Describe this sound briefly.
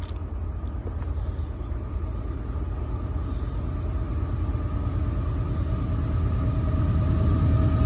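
CSX diesel freight locomotive approaching, its low rumble growing steadily louder.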